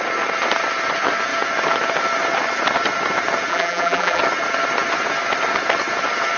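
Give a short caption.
Kaabo Wolf Warrior 11+ electric scooter's hub motors whining under hard acceleration.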